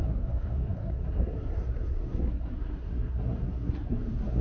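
Steady low rumble of a Shinkansen bullet train running, heard from inside the passenger car.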